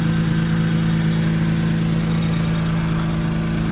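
Nissan 370Z's swapped-in VR30DDTT 3.0-litre twin-turbo V6 idling steadily.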